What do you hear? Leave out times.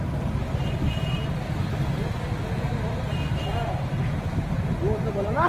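Several motorcycle engines running at low speed in a slow-moving rally, a steady low rumble.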